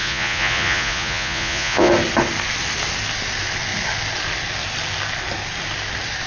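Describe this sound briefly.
Veal olives searing in a skillet, a steady sizzle of browning meat.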